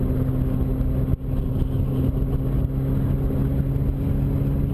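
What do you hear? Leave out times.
Yamaha R1's inline-four engine running at highway speed under wind and road noise.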